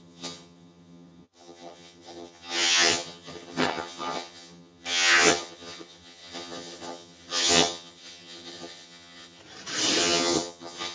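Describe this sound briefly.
Camillus Guise Camo folding knife slicing into material in a cutting test.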